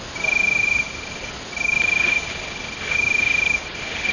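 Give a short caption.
Night insect chirping.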